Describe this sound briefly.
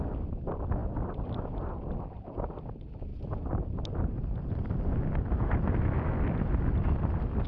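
Wind buffeting the camera microphone and tyres rumbling over a dirt forest trail as an electric mountain bike is ridden, with scattered clicks and rattles from the bike over bumps.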